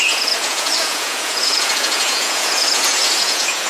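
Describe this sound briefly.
Forest ambience: many birds chirping and calling in short overlapping bursts over a steady high hiss.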